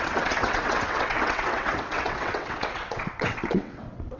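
Audience applauding, many hands clapping densely, dying away near the end.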